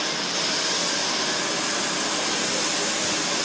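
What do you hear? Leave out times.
Aerosol hairspray hissing steadily as it is sprayed onto a set beehive.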